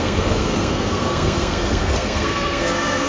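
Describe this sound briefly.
Vehicle passing over the nearby concrete bridge.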